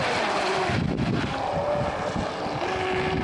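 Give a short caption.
Brushless electric RC speedboat on a 4S LiPo, driven by an Eachine SS 200A ESC, running hard: a motor whine that climbs and falls in pitch with the throttle in about five loud runs, over the hiss of the hull's spray.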